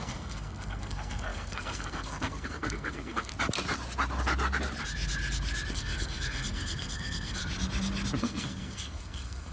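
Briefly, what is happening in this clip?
A dog panting rapidly close to the microphone.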